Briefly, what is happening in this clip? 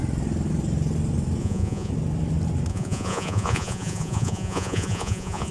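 Blocks of dry red dirt crumbled by hand into a tub of water: gritty crunching and crackling as the blocks break apart, with loose dirt trickling and splashing into the water.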